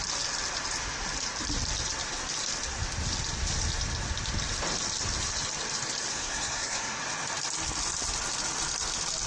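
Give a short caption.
Water gushing steadily from the taps of a newly opened well, with people's voices in the background.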